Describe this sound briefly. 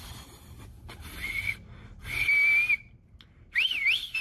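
A man whistling without his fingers, using his tongue and tight lips.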